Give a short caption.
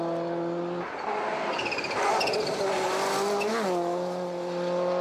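Subaru Impreza WRC rally car's turbocharged flat-four engine at full throttle on gravel, holding steady high revs that drop and climb abruptly with gear changes.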